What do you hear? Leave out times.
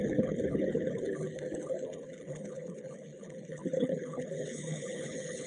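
Underwater sound of a scuba diver breathing through a regulator, heard through the camera housing.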